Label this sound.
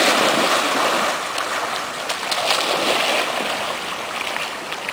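dog splashing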